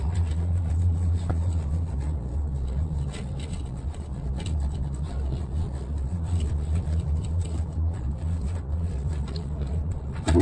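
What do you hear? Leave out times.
Wet rag scrubbing a greasy steel car subframe in hot soapy water, over a steady low hum.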